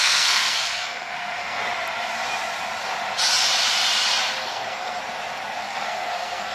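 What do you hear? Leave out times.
Steam locomotive pulling away slowly, its exhaust coming as long hissing blasts of steam.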